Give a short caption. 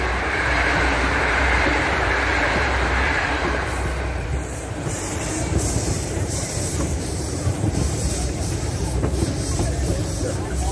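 Rail noise with faint clicks.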